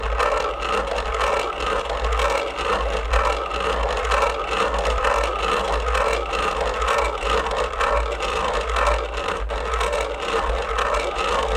Sound effects > Other mechanisms, engines, machines
MACHAntq-Blue Snowball Microphone, CU Coffee Grinder, Grinding, X3 Nicholas Judy TDC
An antique coffee grinder grinding. Three takes.
Blue-Snowball, antique, Blue-brand, foley, grind, coffee-grinder